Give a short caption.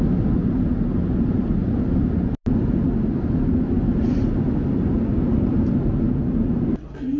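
Airliner cabin noise heard from a passenger seat: a steady low rumble of jet engines and airflow.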